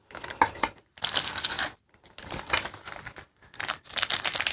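Plastic biscuit packet crinkling and crackling as it is handled in the hands, in short irregular spells with brief silent gaps and a few sharp clicks.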